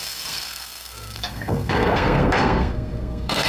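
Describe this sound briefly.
Hot cast-iron skillet sizzling, with several louder surges of sizzle and some clatter of the pan and tongs.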